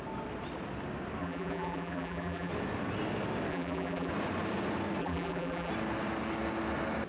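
Road traffic noise, swelling gradually for several seconds as vehicles pass close, then cutting off abruptly near the end.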